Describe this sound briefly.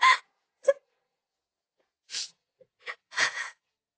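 A woman sobbing in grief.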